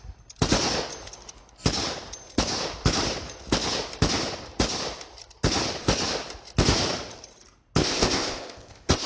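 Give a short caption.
Several Enfield bolt-action rifles in rapid fire.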